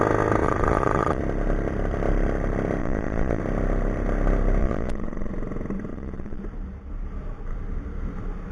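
Powered paraglider trike's engine and propeller running in flight, with wind rushing over the camera. The engine's steady tone changes about a second in and thins out around four and a half seconds in, leaving mostly wind rush.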